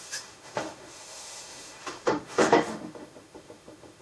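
Handling noise from a foamboard RC plane being picked up and turned on a desk: a few light knocks and a rubbing hiss, then two louder thumps about half a second apart just past the middle.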